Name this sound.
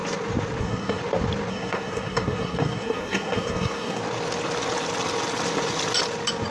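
cooktop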